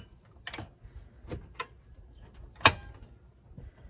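A knife working a fish in a basin: irregular sharp clicks and scrapes, about two a second, with one louder knock near three seconds in.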